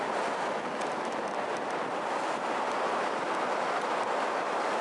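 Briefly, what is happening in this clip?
Steady rushing and engine noise aboard a moving harbour sightseeing ship.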